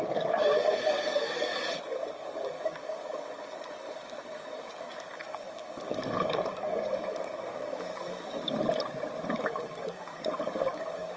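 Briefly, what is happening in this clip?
Scuba diver breathing through a regulator underwater.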